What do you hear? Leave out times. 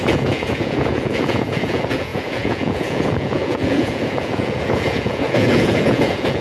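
Electric multiple-unit local train running along the track: a steady rumble of wheels on the rails with a rapid clatter of clicks.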